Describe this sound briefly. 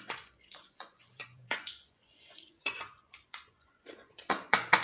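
Fingers mixing rice and curry on a stainless steel plate: wet squishing and scraping, with irregular small clicks and clinks against the metal.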